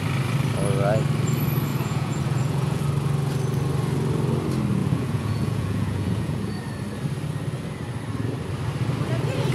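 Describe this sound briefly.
Motorcycle engine running steadily at low speed in slow, congested street traffic, with the hum of the surrounding vehicles.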